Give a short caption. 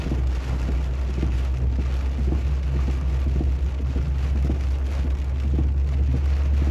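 Rain pattering on a moving car, over the steady low rumble of the car driving.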